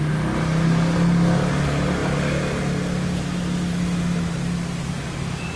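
A motor vehicle's engine running with a steady low hum, loudest about a second in.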